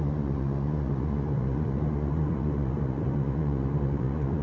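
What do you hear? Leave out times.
Cabin noise inside a Boeing 737 MAX 8 airliner in descent: a steady low rush of airflow and engine noise, with a faint whine running through it.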